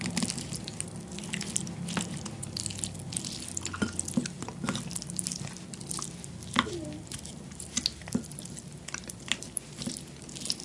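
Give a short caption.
Rice moistened with soy-sauce marinade being stirred and mashed in a ceramic bowl with a spoon and chopsticks, close-miked: many small clicks and taps of the utensils on the bowl with wet squishing, and chewing in between.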